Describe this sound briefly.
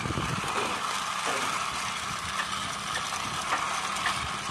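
Small plastic toy helicopter-car pushed back and forth by hand on a concrete ledge, its wheels and gearing whirring steadily.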